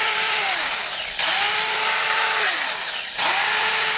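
Cordless drill spinning a small sanding cone against a metal motorcycle wheel hub: a steady motor whine with a grinding hiss over it. The pitch sags now and then, and the sound cuts in afresh about every two seconds.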